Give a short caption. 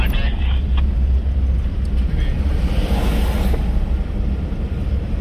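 Inside a vehicle driving off-road over a sandy desert track: a loud, steady low rumble of engine and tyres on sand.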